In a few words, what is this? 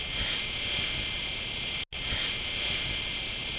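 electric shaver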